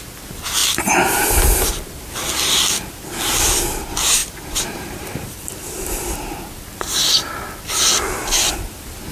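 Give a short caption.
Small foam sponge rubbing pan pastel onto a model railway's EVA foam road surface.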